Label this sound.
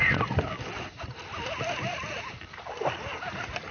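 fishing reel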